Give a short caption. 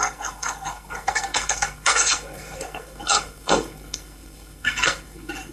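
Small craft scissors snipping notches into cardstock: a run of faint, quick snips and clicks.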